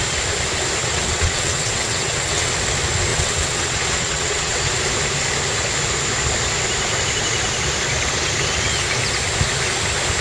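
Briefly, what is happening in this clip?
Stream current flowing steadily, an even rush of water.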